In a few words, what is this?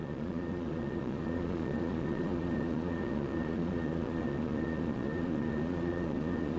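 refrigerator compressor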